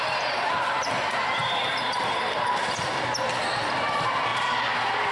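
Busy volleyball gym din: many overlapping voices of players and spectators calling and chattering, with scattered thumps of volleyballs being hit and bouncing on the hardwood, echoing in a large hall.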